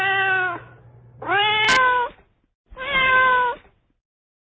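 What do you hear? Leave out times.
Domestic cat meowing over and over.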